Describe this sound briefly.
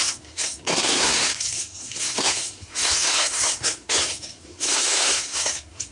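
Slime being squeezed and worked in the hands, making irregular noisy squishing bursts.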